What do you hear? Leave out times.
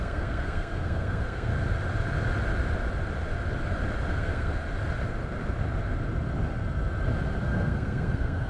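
Motorcycle cruising at a steady speed of about 65 km/h, its engine running evenly under a dense rumble of wind buffeting the helmet-level camera microphone, with a faint steady whine above.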